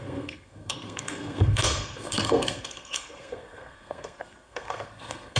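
Light metallic clicks and taps of a piston wrist-pin retaining clip and its installation tool being worked by hand, with one louder knock about one and a half seconds in.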